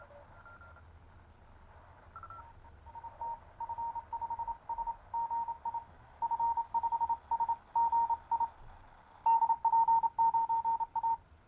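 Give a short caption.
Morse code (CW) on the 20 m amateur band through the small speaker of a cheap HF QRP SDR transceiver: a tone near 1 kHz keyed on and off in dots and dashes, with fainter signals from other stations at higher and lower pitches.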